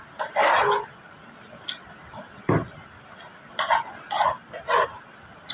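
Close-up eating sounds: several short slurps of warm soup off a metal spoon, with mouth sounds between them and one sharp click a little before the middle.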